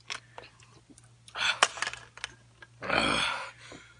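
A man chugging beer from a punctured can: a few small clicks and swallowing splashes, then a heavy gasping breath out about three seconds in as he finishes.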